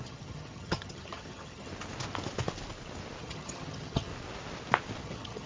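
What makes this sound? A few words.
cat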